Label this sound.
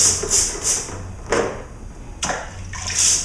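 scrubbing brush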